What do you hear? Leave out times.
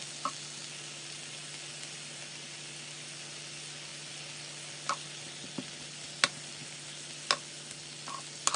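Pork slices sizzling steadily on a ridged electric grill pan.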